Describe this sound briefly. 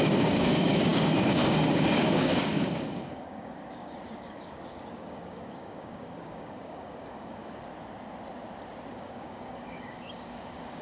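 Diesel freight locomotive passing close by.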